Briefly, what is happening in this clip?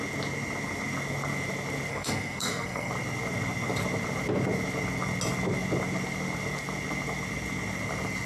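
Aluminium pot of sour curry simmering, with scattered sharp clinks and knocks of a metal utensil against the pot.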